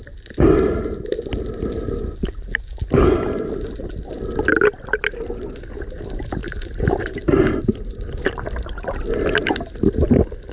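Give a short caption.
Water gurgling and sloshing around an underwater camera, in irregular surges of muffled noise.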